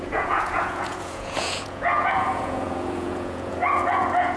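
Seven-week-old Great Pyrenees–Standard Poodle puppy yipping and barking in about four short, high-pitched bursts.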